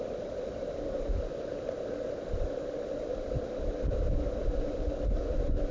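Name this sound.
hum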